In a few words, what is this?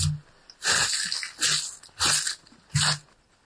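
dry leaves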